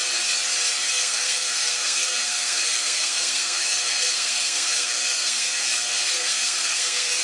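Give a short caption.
Iroaster600 drum coffee roaster running steadily mid-roast: a continuous motor and fan hum with the rushing rattle of coffee beans tumbling in the drum.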